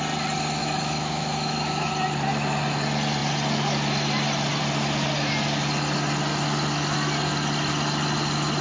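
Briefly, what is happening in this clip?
Sonalika GT20 compact tractor's diesel engine running steadily at a constant speed.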